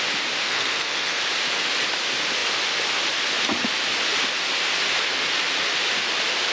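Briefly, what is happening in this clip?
Steady rush of water falling at a waterfall and pouring over a stone weir, which are running full after winter rain.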